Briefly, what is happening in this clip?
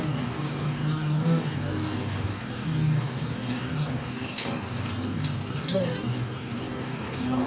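Wet handling sounds of raw squid being cleaned by hand over steel colanders at a kitchen sink.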